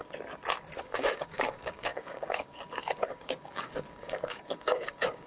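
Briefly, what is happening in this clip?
Close-miked eating of braised pork knuckle: wet biting and chewing, with many quick smacks and clicks.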